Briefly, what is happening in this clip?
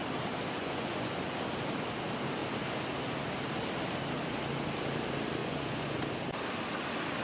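Floodwater rushing steadily over a low dam spillway, a loud, even roar of water.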